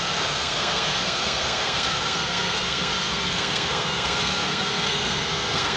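Steady drone of a road vehicle's engine and tyres, heard from inside the cabin as it drives along a mountain road.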